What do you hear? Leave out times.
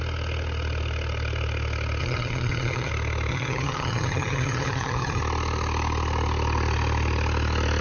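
Swaraj 744 FE tractor's diesel engine running steadily with a low hum.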